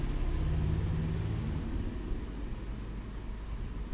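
A low background rumble with a brief hum in its first second and a half, then easing slightly.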